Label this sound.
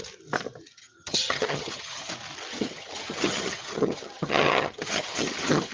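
plastic bag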